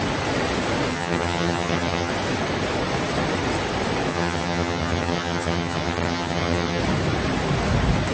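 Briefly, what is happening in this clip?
Heavy rain falling steadily: an even, unbroken hiss of downpour.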